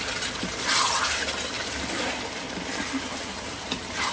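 Wooden spatula stirring a thick pork curry in a metal wok, with two short scrapes against the pan, about a second in and near the end.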